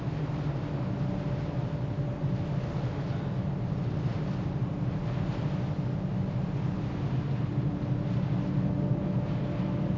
Ferry Boat Ventilation
Ventilation engine of a ferry boat
boat, diesel, ferry, Ferry-boat, rumble, ship, ventilation